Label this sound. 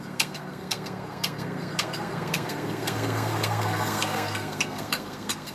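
hydraulic jack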